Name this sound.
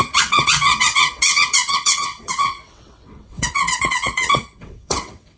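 squeaky toy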